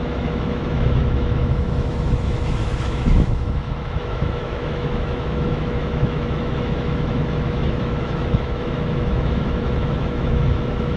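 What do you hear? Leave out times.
Forklift running at the trailer, its engine making a steady rumble and hum.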